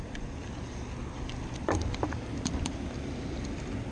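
A Penn spinning reel and rod being handled, giving a few sharp clicks about two seconds in and again shortly after. Under them runs a steady low rumble of boat motors and wind on the water.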